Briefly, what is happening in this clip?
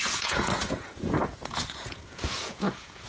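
Paper sleeves and inserts of a vinyl LP set being handled and slid about: several rustling swishes.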